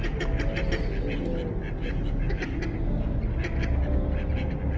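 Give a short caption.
Birds calling in many quick, short calls over a steady low rumble.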